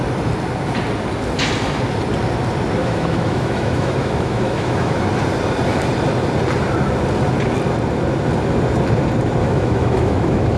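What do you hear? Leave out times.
A long station escalator running on its way down.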